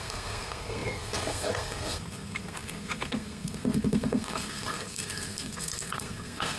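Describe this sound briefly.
Paper and fabric scraps rustling and tapping as they are handled and pressed flat on a wooden tabletop, with a glue tape runner pulled along them.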